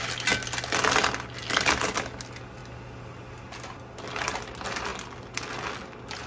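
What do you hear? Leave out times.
Dongjuk surf clams clinking and clattering against each other and against the metal pan and mesh strainer as they are stirred and scooped out of boiling water, in repeated bursts of sharp clicks.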